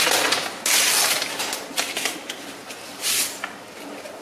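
A small paper sachet of vanilla sugar crinkling and rustling as it is handled and torn open, with a short ripping sound about half a second in, then a soft hiss as the powder is poured out into a stainless steel bowl.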